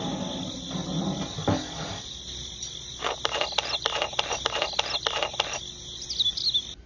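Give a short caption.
Engine running steadily in two long stretches.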